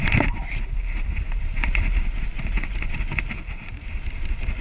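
A sudden loud jolt about a third of a second in as the hook is set on a bass, then the baitcasting reel being cranked while the fish is fought: a steady whir with scattered clicks over a low rumble.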